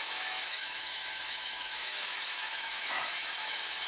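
Bench grinder running a new buffing wheel with a steel adjustable-spanner part pressed against it for polishing: a steady, even whirring rush.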